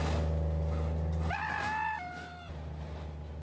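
Steady, loud low drone of a side-by-side utility vehicle's engine. About one and a half seconds in, a high-pitched yell lasts about a second and drops to a lower pitch halfway through.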